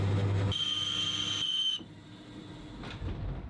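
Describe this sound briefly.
Bandsaw starting up and cutting an oak board.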